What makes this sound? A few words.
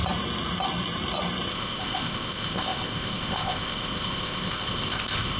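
sausage frying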